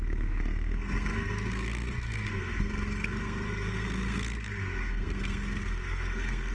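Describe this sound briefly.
Harley-Davidson Ironhead Sportster XL1000's air-cooled V-twin idling at a standstill.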